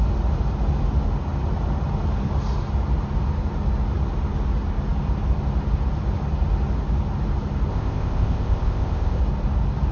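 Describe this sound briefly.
Steady road and wind noise inside a moving car with the windows open: a loud, even low rumble of wind buffeting and tyres, with a faint steady hum running through it.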